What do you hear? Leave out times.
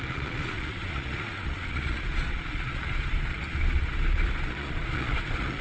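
Snowmobile engine running steadily while ridden at speed, its pitch easing off and climbing back up several times with the throttle, with some wind noise on the microphone and a few short low thumps.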